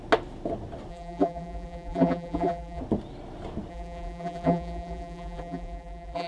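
Scattered clicks and knocks as a new brass washer valve is turned by hand onto its threaded fitting in a plastic laundry outlet box, over a steady low hum. The sound cuts off near the end.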